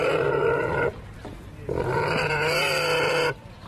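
Pot-bellied pig squealing: two long, loud, pitched squeals. The first ends about a second in; the second, wavering in pitch partway through, lasts about a second and a half.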